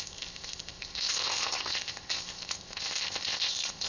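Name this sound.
slime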